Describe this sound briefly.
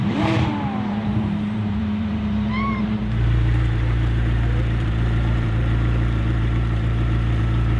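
A Lamborghini Aventador's V12 idling with a steady note.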